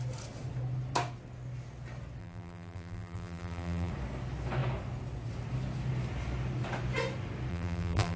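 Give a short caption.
Heavy cleaver chopping barracuda into steaks on a wooden chopping block: a few sharp knocks.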